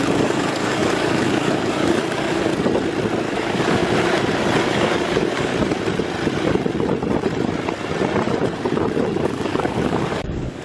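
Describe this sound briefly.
Off-road go-kart engine running under way as the buggy drives over a rough dirt track.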